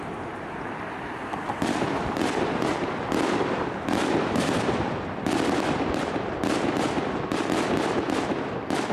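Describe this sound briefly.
Fireworks display.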